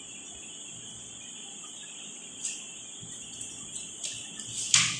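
Steady high-pitched chirring of insects in the background, with a few short paper rustles toward the end as the pages of a book are turned.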